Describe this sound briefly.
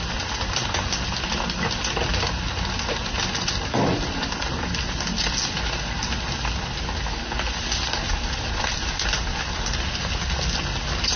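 Chicken, rice and vegetable stir fry sizzling in a hot pan over a charcoal grill as teriyaki sauce is poured over it.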